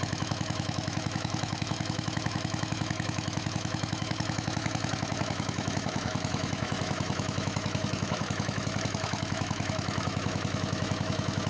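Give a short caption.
Freshly rebuilt Kohler K91 single-cylinder air-cooled engine running steadily, its exhaust firing in an even, rapid beat.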